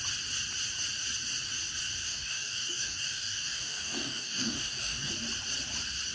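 Steady, high-pitched chorus of forest insects, an unbroken drone in several stacked pitches, with faint water splashing from swimmers beneath it.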